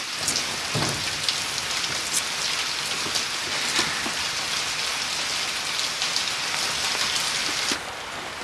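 Steady rain falling, an even hiss full of small drop patters. The hiss thins about seven and a half seconds in, and a low thump comes just after.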